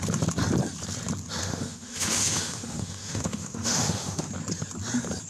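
Trek X-Caliber hardtail mountain bike rattling and knocking over a bumpy dirt single-track trail, picked up through a bike-mounted phone's waterproof case. Rushes of hiss come about every second and a half to two seconds.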